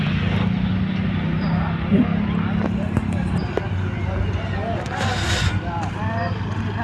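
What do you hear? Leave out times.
Motorcycle running as it approaches along the road and passes by.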